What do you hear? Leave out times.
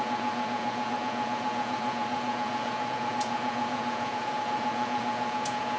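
Electric furnace running just after start-up: a steady whir with a constant hum. A few faint clicks come through it as the sequencers switch the heating elements on.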